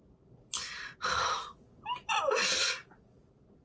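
A woman sneezing: a sharp intake of breath about half a second in, then two sneezes about a second apart.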